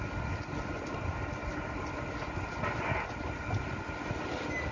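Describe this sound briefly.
A fishing boat's engine running steadily with a constant hum, under the chatter of the crew hauling the net.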